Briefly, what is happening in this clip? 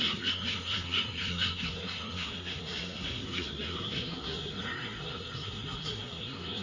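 Rice-paddy animal chorus.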